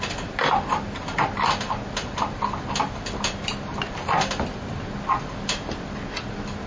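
Scattered light clicks and small knocks of a KitchenAid stand mixer's metal gear case being handled and seated over the worm gear on the mixer body, with one louder knock about halfway through.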